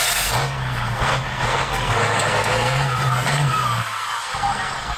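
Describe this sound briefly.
Eight-wheeled off-road trial truck's engine labouring and revving as it climbs through mud, its pitch rising and falling.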